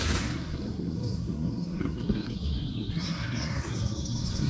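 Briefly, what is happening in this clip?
Songbirds singing outdoors.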